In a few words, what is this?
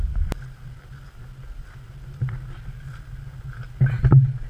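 wind noise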